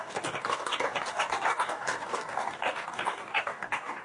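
Audience applauding: many hands clapping in a dense patter that thins out near the end.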